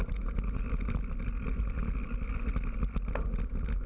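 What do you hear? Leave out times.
Steady rumble of wind on the microphone and tyres on a dirt track, from an action camera carried by a rider on a mountain bike, with a few light rattles.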